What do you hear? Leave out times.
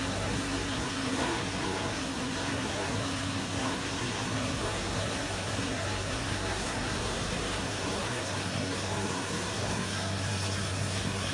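Copper wire granulator running steadily while it crushes scrap cable and separates copper granules from plastic: a loud, unbroken mechanical noise with a constant low hum.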